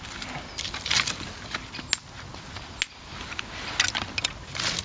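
Dry sticks and brushwood rustling and crackling as they are handled on the forest floor, with two sharp cracks about a second apart near the middle.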